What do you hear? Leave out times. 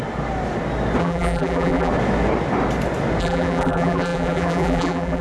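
Train running, heard from inside the carriage: a steady rumble of wheels on track with scattered clicks over the rail joints.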